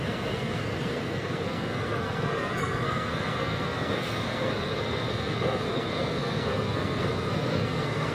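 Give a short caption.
Tsukuba Express electric train running at speed, heard from the driver's cab and sped up to double speed.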